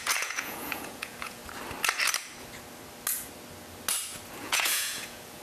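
Smith & Wesson M&P pistol fitted with an Apex reset assist mechanism being dry-fired as a function check: about eight sharp metallic clicks and snaps of the action, some in quick pairs. These include the trigger releasing the striker and the reset snap as the mechanism pulls the trigger bar back under the sear.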